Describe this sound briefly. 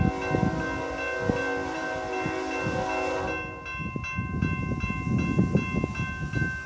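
Grade-crossing warning bell ringing steadily as an approaching BNSF freight train, led by ES44C4 locomotives, sounds its horn.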